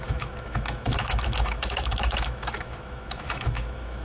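Computer keyboard keystrokes while a line of code is being deleted: a quick cluster of key clicks starting about a second in, then a few scattered presses.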